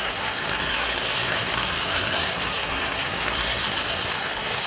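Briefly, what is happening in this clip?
Engine of the farm machine spreading chicken manure, running loud and steady.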